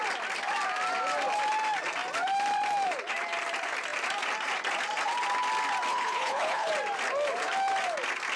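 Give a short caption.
Audience applauding, with voices whooping in rising-and-falling calls over the clapping.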